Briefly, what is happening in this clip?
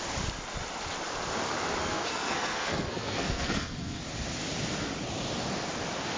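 Ocean surf washing up a sandy beach: a steady hiss of breaking waves and foam, with wind rumbling on the microphone.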